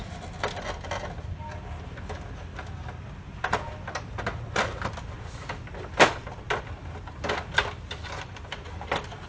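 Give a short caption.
Irregular plastic clicks and knocks as the scanner lid and document-feeder tray of an HP Color LaserJet Pro MFP M277fw laser printer are lifted, pressed and handled, over a steady low hum.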